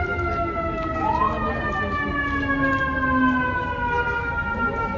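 Emergency vehicle siren wailing, its pitch sliding slowly and steadily downward, over a low rumble of traffic.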